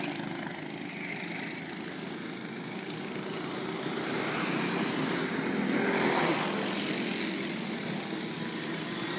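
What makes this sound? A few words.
kart engine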